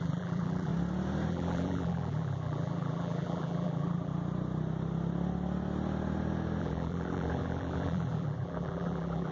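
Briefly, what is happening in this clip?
Motorcycle engine running on the move, its pitch climbing a couple of times and dipping briefly several times as the rider speeds up and eases off.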